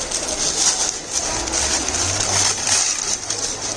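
Crinkling and rustling as saree silk and its clear plastic wrapping are handled and unfolded.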